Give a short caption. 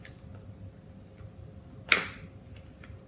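Small plastic slime containers being handled on a tabletop: a few scattered light clicks and taps.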